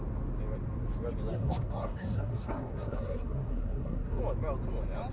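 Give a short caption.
Steady low road and engine rumble inside the cabin of a moving car.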